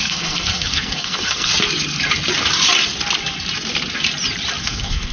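Shallow water splashing and dripping lightly as hands work in it, over a fine crackling patter, with a few sharp clicks, the clearest just after two and a half seconds in.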